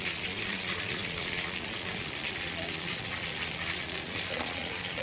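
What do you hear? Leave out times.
Chicken broth with cucumber and baby corn simmering and sizzling in a metal wok: a steady crackling hiss.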